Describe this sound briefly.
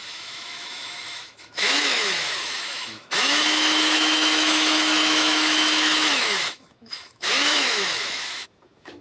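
Cordless drill spinning a bottle brush inside the lower slider legs of a Fox suspension fork to scrub them clean. The motor whines up and winds down in a string of short trigger bursts.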